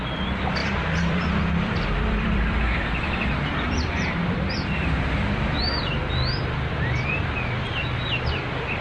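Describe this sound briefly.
Songbirds singing a varied run of short whistles and chirps over the steady rush of a river.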